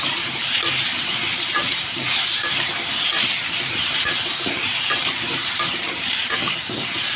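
Potato chunks sizzling in hot mustard oil in a kadai as they are stirred, the spatula clicking and scraping against the pan about once a second over a steady hiss of frying.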